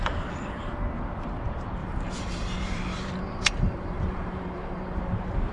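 Outdoor background noise with a faint steady low hum, broken by a few sharp clicks, the clearest a little past the middle.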